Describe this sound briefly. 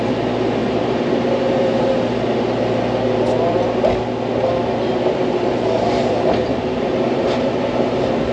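Hydraulic excavator's diesel engine running steadily at working revs, with a wavering hydraulic whine and occasional light knocks.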